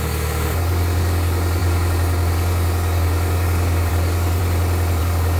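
Freshly rebuilt Toyota 2E 1.3-litre carbureted four-cylinder engine running steadily at a fast idle of about 1,300 rpm, held up because it is still cold. The engine note changes abruptly about half a second in.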